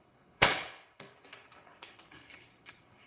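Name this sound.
air gun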